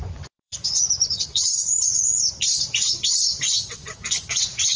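Baby macaque crying in high-pitched screams: one long wavering wail about two seconds in, then a run of short sharp squeals, after a brief cut-out near the start.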